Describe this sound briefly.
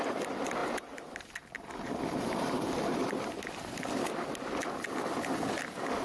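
Skis or board edges sliding and scraping over packed snow during a descent, mixed with wind rushing over the microphone.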